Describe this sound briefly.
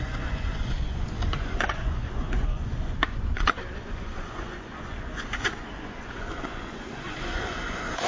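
Skateboard wheels rolling over a concrete skatepark, with the sharp clacks of tail pops and boards slapping down on landings scattered throughout.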